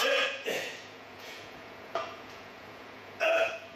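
A man grunting and exhaling hard with effort as he swings a 135 lb barbell up in cheat curls. There is a loud grunt at the start, a weaker one just after, a short one about two seconds in, and another loud one near the end.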